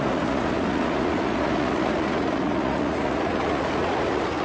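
Sikorsky CH-53E Super Stallion heavy-lift helicopter hovering low overhead: a steady, loud rotor and turbine noise.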